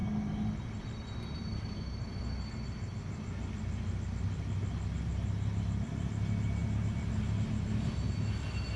El Maestro, Monte Caseros, Corrientes, Argentina - Tren fantasma
Grabado a medianoche, desde la ventana de un hotel donde me encontraba hospedada por un trabajo temporario, es del 2013. Hasta ahora no tengo una explicación lógica de por qué suena esto de esta manera. Lo llamé tren fantasma porque es lo más verosímil que encontré. Lamento que la ubicación no sea exacta pero no recuerdo el nombre del hotel, igualmente era en el centro del pueblo. 2.0 Zoom H4N mics incorporados
15 January 2013